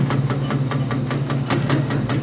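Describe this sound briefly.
Steel-string acoustic guitar played alone in an instrumental passage, picked or strummed in a quick, even rhythm over a held low note.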